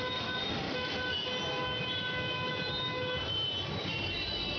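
Busy street traffic with a vehicle horn held in one long steady honk for about three seconds, briefly broken about a second in; shorter, higher horn tones follow near the end.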